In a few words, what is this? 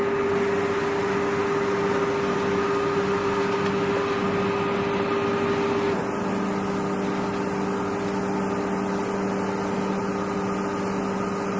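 hum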